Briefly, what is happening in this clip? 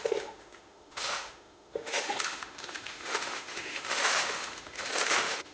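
Crisp lettuce leaves being torn and crumpled by hand over a plastic salad spinner, an irregular run of crunching, crinkling rips.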